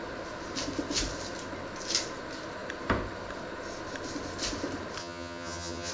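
Dry, papery onion skins crackling and tearing as they are peeled off an onion with a small paring knife, in short scattered rustles. A single sharper knock about three seconds in.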